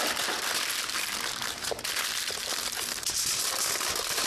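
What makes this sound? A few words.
crinkling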